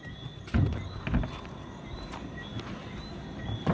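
A few knocks and handling bumps from a plywood amplifier panel being fitted into a vehicle's hatch, the loudest near the end, over crickets chirping steadily.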